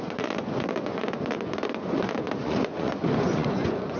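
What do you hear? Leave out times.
Fireworks going off: booming bursts.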